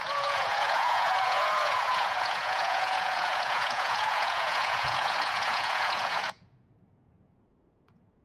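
Large auditorium audience applauding at the end of a recorded talk; the applause cuts off suddenly about six seconds in.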